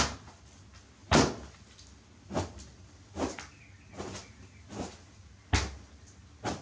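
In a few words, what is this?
ball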